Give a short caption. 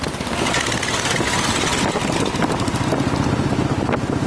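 Motorcycle engine running steadily while riding, with wind rushing over the microphone.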